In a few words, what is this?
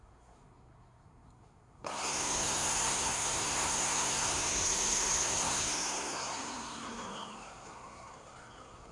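chainsaw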